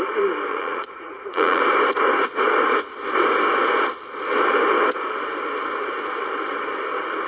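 Static hiss from a retro VIDO portable radio as its tuning knob is turned between stations. The hiss surges and drops in patches for about five seconds, then holds steady.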